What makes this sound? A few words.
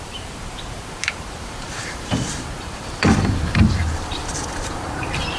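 clicks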